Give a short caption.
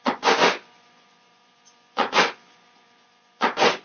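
A soft-faced mallet tapping the dented metal tail cup of a carriage lamp over an anvil, to knock out a caved-in dent.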